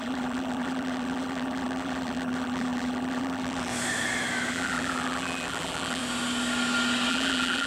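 JR Central 313 series electric train at a platform, its steady hum running throughout. About halfway through a hiss sets in, and near the end a rising whine starts as the motors pull the train away.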